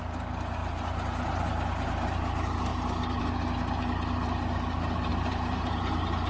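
Tractor engine running steadily as it pulls a Sunking potato digger through the field, with the digger working potatoes and soil out of the row.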